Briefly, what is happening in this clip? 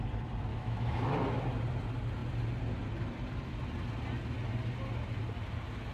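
A car engine idling with a steady low note.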